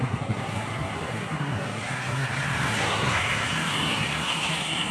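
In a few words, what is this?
truck exhaust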